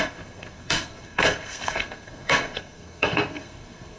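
The plastic bottom case of an Acer Aspire One Cloudbook 11 laptop being pried off its palm rest with a small metal pry tool: its snap clips pop loose one after another as a series of sharp clicks, about six, unevenly spaced, with a brief scrape of the tool along the seam.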